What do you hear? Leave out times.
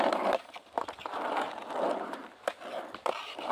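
Skateboard wheels rolling on a concrete sidewalk: a steady rolling rumble flecked with small clicks.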